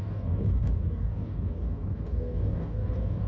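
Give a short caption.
A car driving, heard from inside the cabin: a steady low rumble of engine and tyre noise, with a few brief knocks.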